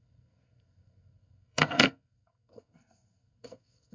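Makeup items being handled and set down: two sharp clacks close together about two seconds in, then a few fainter clicks.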